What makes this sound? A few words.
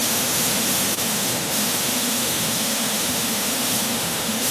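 spray gun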